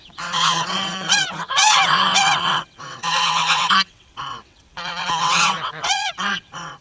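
Domestic geese honking in repeated loud bursts, several birds calling over each other, as an alarm at a person who has crept up on the flock. The honking dies away about six and a half seconds in.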